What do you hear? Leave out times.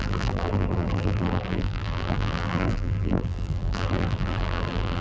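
Wind buffeting the camera's microphone as a downhill mountain bike descends a dirt-and-rock line at speed, with tyre rumble on the dirt.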